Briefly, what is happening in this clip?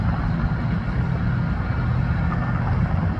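Steady low hum of an idling motor vehicle engine amid road traffic.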